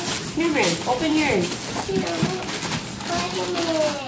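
Mostly talking: a woman's and young children's voices over one another, with some rustling as presents are handled in cardboard boxes.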